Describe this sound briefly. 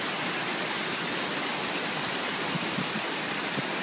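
Steady rush of white water from Steall Waterfall pouring over rock steps and boulders, an even roar without any change in level.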